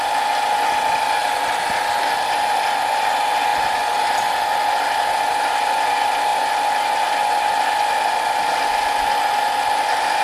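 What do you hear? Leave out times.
Harbor Freight 7x10 mini lathe running at a steady speed with a constant high whine.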